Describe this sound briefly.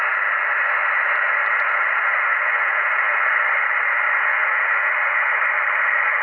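Steady hiss of band noise from a Yaesu FT-857D transceiver's speaker on 20-metre upper sideband, with no station coming through; only a thin middle band of pitches is heard.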